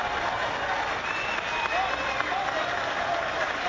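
A chamber full of legislators applauding steadily, with voices calling out over the clapping.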